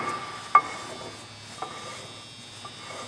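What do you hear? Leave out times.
Metallic knocks on the die head of an Oster Model 784 pipe and bolt threader as a hand handles it.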